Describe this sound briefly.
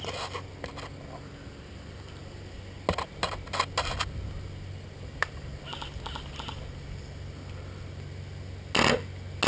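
A helmet-mounted camera scraping and bumping against a plywood bunker wall, with scattered sharp knocks and clicks.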